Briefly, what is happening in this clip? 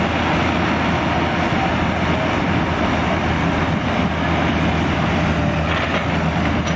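Cat 304C CR mini excavator's diesel engine running steadily under load as it digs asphalt out of a dump truck bed, a constant low drone.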